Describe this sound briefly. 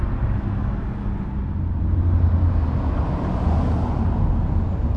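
Semi-trucks driving past at close range.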